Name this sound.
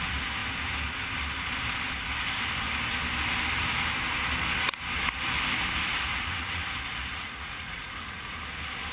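ATV engine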